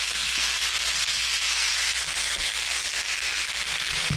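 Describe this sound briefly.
Oil-marinated New York strip steaks sizzling steadily on the hot ribbed plate of an open George Foreman electric grill.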